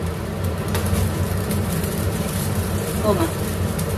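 A steady low hum runs throughout, with faint scraping of a spatula stirring fried rice in a wok and a light knock about a second in.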